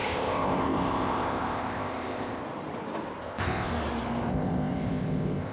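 Diesel semi tractor passing close by, its engine and tyres making a steady rushing noise. About three and a half seconds in, the sound switches abruptly to a louder, deeper steady engine drone, which cuts off just before the end.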